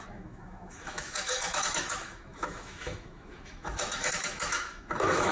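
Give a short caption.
Ratcheting box-end wrench clicking as it is swung back on a nut.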